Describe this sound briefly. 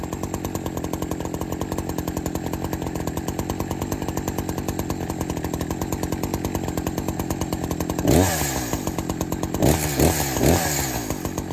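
Brand-new Echo CS-590 two-stroke chainsaw (about 60 cc) idling steadily, blipped up to a high rev and back several times.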